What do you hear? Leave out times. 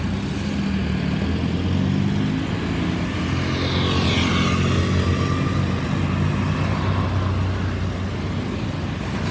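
Steady low rumble of road traffic and a jet airliner climbing out overhead, the Airbus A320's engines mixed into the traffic noise.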